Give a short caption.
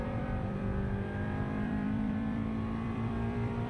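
Car engine running hard, heard from inside the cabin on a circuit lap.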